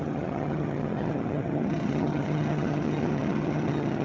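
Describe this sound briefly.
City bus running through a road tunnel, heard from on board: a steady drone of engine and tyre noise.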